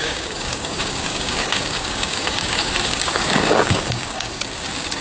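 Gasoline fire burning on top of a car engine, crackling with scattered sharp pops over a steady rush, and a brief louder rush about three seconds in.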